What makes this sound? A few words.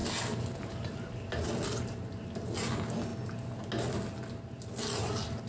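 stirring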